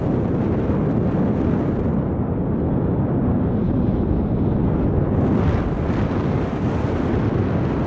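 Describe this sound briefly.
Airflow rushing over a paraglider pilot's camera microphone in flight.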